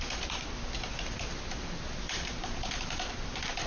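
Typing on a computer keyboard: a run of irregular key clicks as a command is typed out.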